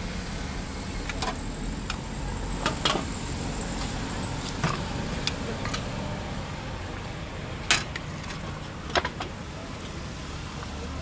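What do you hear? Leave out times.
Roadside street ambience: a steady rumble of passing traffic.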